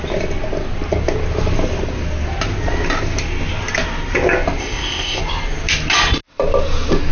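Chopped Indian gooseberry and shallot pieces tipped from a steel plate into a steel mixer-grinder jar, with scattered clinks and knocks of plate, pieces and jar. The steel lid is then fitted onto the jar, with a sharper clank about six seconds in.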